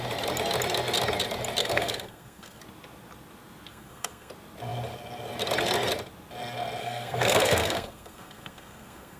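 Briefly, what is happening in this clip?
Singer Heavy Duty sewing machine sewing a blind hem stitch in three short runs.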